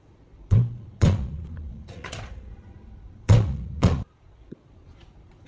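Sharp plastic clicks and knocks from a Braun hand blender being handled, in two clusters about a second and about three seconds in, each with a brief low hum after the knocks.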